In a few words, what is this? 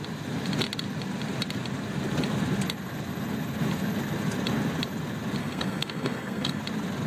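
airplane engine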